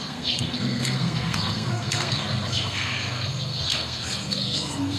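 Birds chirping over and over in short falling calls, with two sharp clicks, about two and four seconds in, standing out above them.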